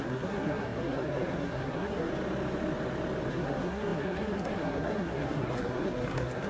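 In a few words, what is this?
tractor engine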